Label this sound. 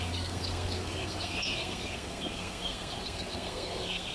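bird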